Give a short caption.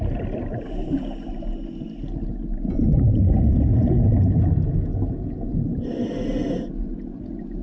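A scuba diver breathing through a regulator underwater.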